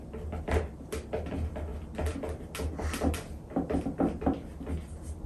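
Marker pen writing on a small whiteboard: a quick string of short scratching strokes and taps.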